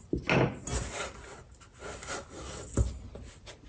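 Hands working a sticky rye bread dough in a metal mixing bowl: rubbing and scraping sounds, with the loudest scrape about half a second in and a sharp knock against the bowl about three seconds in.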